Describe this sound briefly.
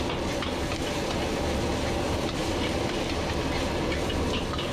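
Egg fried rice sizzling in a wok as a metal ladle stirs and scrapes it, the ladle clinking against the wok many times. Under it runs the steady rush of the gas burner.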